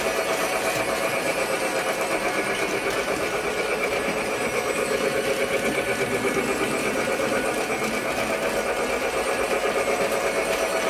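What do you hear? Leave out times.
Battery-powered Lionel toy train running steadily around plastic track: the small electric motor and gears whir continuously, with the wheels rattling over the track joints.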